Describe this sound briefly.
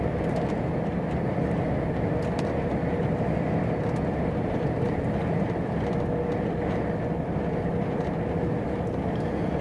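Volvo FH truck's diesel engine running at road speed with tyre and road noise, heard inside the cab.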